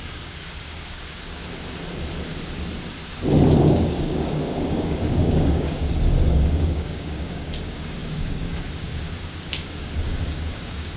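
Rain falls steadily. About three seconds in, a thunderclap breaks suddenly and rolls on as a deep rumble for three or four seconds, then fades back under the rain. A couple of faint sharp ticks come near the end.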